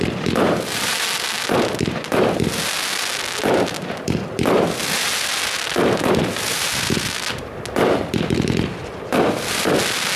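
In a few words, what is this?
fireworks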